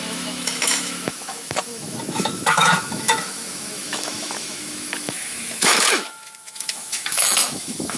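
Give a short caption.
Metal tools clinking and clanking against the steel rear suspension bolts and axle parts as they are undone, a scattered run of short sharp knocks.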